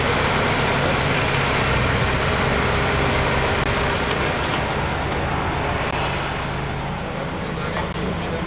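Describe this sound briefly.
Diesel engines of a tracked excavator and a dump truck running steadily under load while earth is moved, a continuous low drone.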